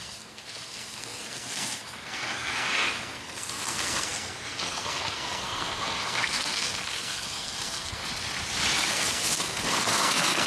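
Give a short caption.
Skis carving and scraping on hard-packed snow through giant slalom turns.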